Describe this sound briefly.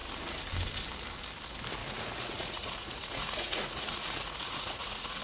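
Small gravel poured from a bag into a large stoneware pot.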